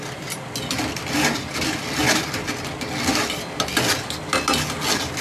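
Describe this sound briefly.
A metal fork and a wire-mesh strainer scraping and clinking against a stainless steel stockpot in irregular bursts, as pieces of stewed pork cartilage are fished out of the liquid.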